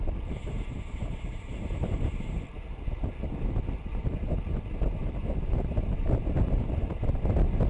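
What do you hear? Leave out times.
Loud, gusty wind noise on the microphone of a bike-mounted camera travelling at about 26 mph, with road and tyre rumble underneath.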